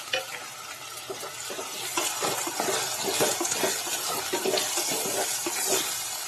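Chopped onions and green chillies sizzling as they fry in hot oil in a metal pot, stirred with a wooden spatula that scrapes and knocks against the pot. The sizzle grows louder about one and a half seconds in.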